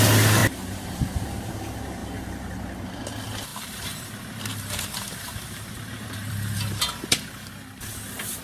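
Vehicle engine idling: a low, steady hum, louder for the first moment and then quieter, with a few faint clicks about six and a half seconds in.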